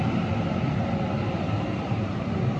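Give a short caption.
Electric suburban passenger train running at a station platform.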